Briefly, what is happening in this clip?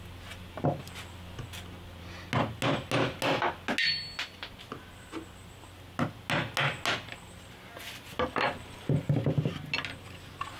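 Wooden mallet striking a bench chisel in quick groups of sharp knocks, chopping a notch into a wooden board.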